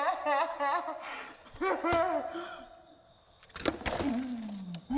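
A young girl laughing in quick repeated bursts, with a sharp knock about four seconds in.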